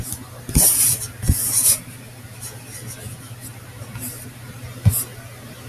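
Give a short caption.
Computer mouse handled on a desk.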